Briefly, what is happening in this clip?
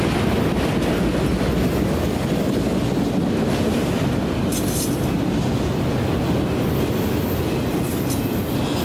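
Freight train of autorack cars rolling past.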